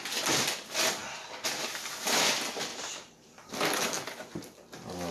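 Plastic packaging rustling and crinkling as a 20-pound plastic bag of bird seed is handled, with a thud about half a second in as it is set down on a wooden table. Further bursts of crinkling follow as plastic-wrapped food is pulled out of a canvas bag.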